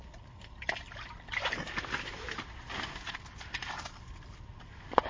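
Water sloshing and trickling at an ice-fishing hole as a hooked crappie is brought up through it, with scattered knocks of handling and a sharp knock near the end.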